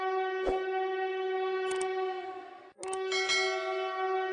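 Train horn sound: a single steady, loud horn note held for about three seconds, cut off briefly, then sounded again at once. A few sharp clicks fall over it.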